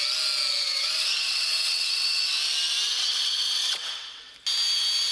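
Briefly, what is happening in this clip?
DeWalt 18-volt cordless drill spinning a small 400-grit sanding disc against an alloy wheel's lip, sanding down curb rash.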